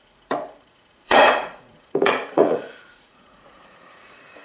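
A hammer tapping a steel hand punch to mark a hole centre on a scribed line intersection in a steel block. Four sharp metallic strikes, each with a brief ring: a light tap, then the hardest blow, then two quick taps close together.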